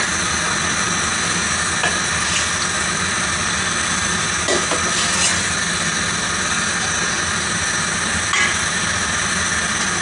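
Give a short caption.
A metal ladle stirring in a stainless steel pot of soaked sea cucumbers, clinking and scraping against the pot now and then, over a steady hiss.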